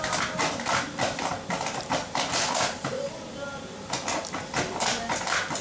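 A cat rummaging in a kitchen cupboard: irregular taps, knocks and rustles as it paws at packets and tins on the shelf, with the loudest pair of knocks about two and a half seconds in.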